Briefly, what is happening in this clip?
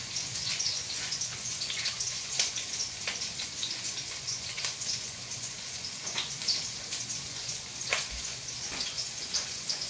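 Food sizzling in a hot wok on a gas burner.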